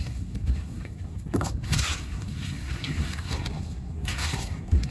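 Steady low wind rumble on the microphone, with rustling and light knocks as wet leaves and catch are picked through in a wooden boat's hold, and a dull thump about four and a half seconds in.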